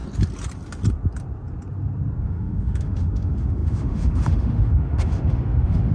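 Handling noise from a handheld phone being moved around: a low rumble with scattered small clicks and taps. The rumble grows a little louder about halfway through.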